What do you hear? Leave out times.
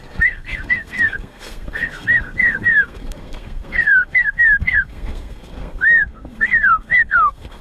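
A person whistling to drive cattle: short, sharp whistled notes that rise and fall, in quick runs of three to five, repeated again and again.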